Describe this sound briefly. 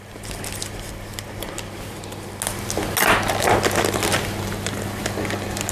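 Plastic bag crinkling as it is handled over a low steady hum.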